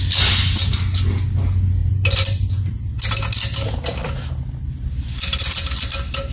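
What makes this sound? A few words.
wrench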